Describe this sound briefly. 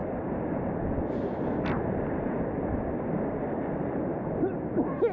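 Whitewater rapids rushing and splashing around a kayak, close to the microphone.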